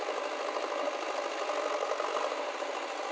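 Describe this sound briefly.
JCB 3DX backhoe loader's diesel engine running steadily under load as its backhoe arm digs and loads soil.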